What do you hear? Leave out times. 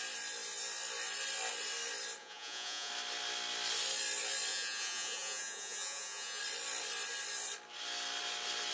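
Bauer 6-inch bench grinder wheel grinding the teeth of a steel sawmill band blade to sharpen them.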